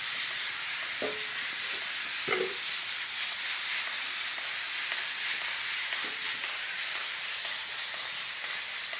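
A steady hiss of noise that cuts off suddenly near the end, with a few brief faint squeaks.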